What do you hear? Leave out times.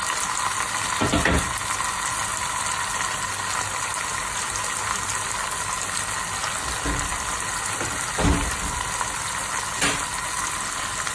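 Tomato paste frying in oil in a small stainless steel saucepan: a steady sizzle that eases slowly, with a wooden spoon stirring and knocking against the pan now and then.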